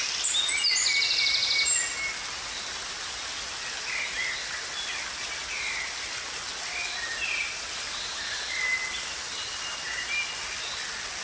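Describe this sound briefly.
Small rocky waterfall splashing steadily.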